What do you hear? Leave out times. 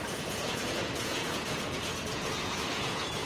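Mahindra tractor's diesel engine running hard under load as it pulls a loaded trailer.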